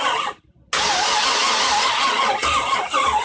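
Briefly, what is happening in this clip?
V8 engine in a 1955 Chevrolet truck turning over on its first start attempt, a loud rhythmic cranking.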